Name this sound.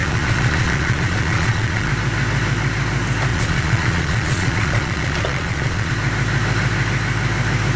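welder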